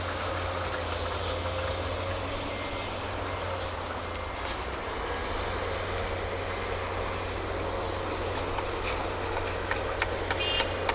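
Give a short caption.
Long-reach hydraulic excavator running at work: a steady diesel engine drone with a steady whine over it as the boom swings.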